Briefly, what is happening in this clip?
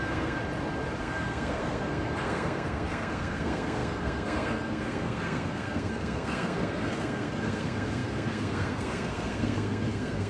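Freight locomotive horn sounding.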